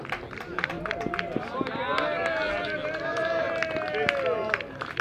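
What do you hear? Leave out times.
A short loud shout.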